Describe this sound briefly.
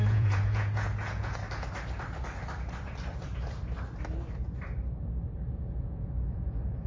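Cruise boat's engine running with a steady low rumble.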